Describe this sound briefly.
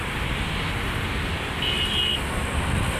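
Steady outdoor engine and traffic noise.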